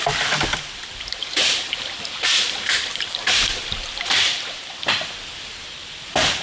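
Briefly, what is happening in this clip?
Irregular sharp knocks and clicks, in quick runs at times, over a rustling hiss.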